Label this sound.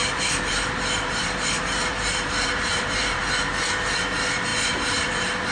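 copper plate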